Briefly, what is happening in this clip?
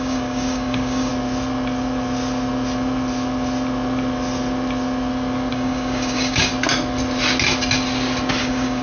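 Steady electrical mains hum from the bench equipment.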